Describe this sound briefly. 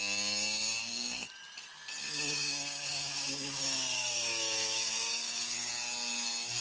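High-speed rotary carving handpiece with a bur grinding a wood carving blank.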